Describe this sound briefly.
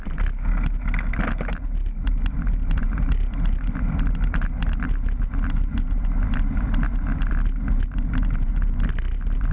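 Wind buffeting the microphone over the steady rumble of a mountain bike riding fast on a rough dirt trail, with many quick rattles and knocks from the bike over bumps and stones.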